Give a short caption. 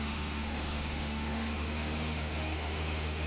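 Mahindra tractor's diesel engine running steadily under load, pulling a disc harrow weighed down with riders.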